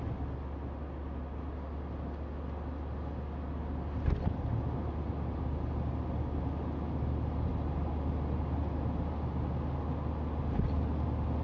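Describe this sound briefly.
Mazda Roadster's four-cylinder engine running steadily under road and tyre noise while cruising, with a few brief knocks from bumps in the road surface.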